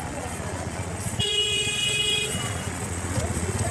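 A vehicle horn sounds once, loud and about a second long, over busy street traffic and crowd noise.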